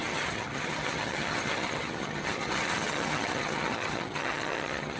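Thin plastic grocery bag rustling and crinkling as it is twisted and knotted shut, with a louder rustle about four and a half seconds in.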